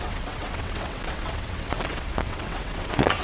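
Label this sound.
rain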